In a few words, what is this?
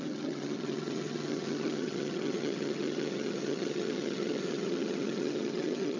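motorcycle engine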